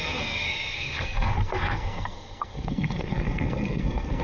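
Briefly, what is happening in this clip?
Scuba diver breathing through a regulator underwater: a hissing inhale through the demand valve.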